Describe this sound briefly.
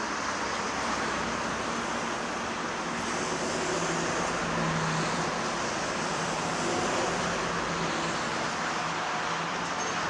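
Steady motorway traffic noise.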